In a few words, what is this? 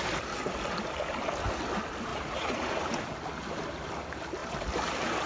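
lake waves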